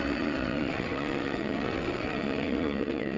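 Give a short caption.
Can-Am 370 two-stroke single-cylinder enduro motorcycle, heard close from on the bike, running hard under load. Its revs climb and fall over and over as the throttle is worked and gears change, with several sudden drops in pitch.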